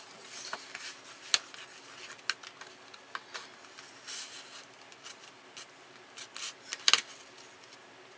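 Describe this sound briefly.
Sheets of patterned paper and black cardstock being handled and pressed together by hand: scattered rustles, light taps and clicks.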